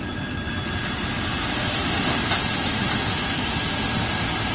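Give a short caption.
Russian electric locomotives passing at line speed, rumbling and whining with steady electrical tones: first an EP1 with a short work train.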